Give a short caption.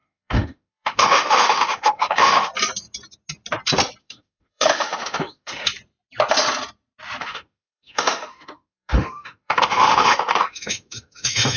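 Kitchenware clinking and clattering in repeated short bursts as items are taken from a dish rack and put away into a kitchen drawer.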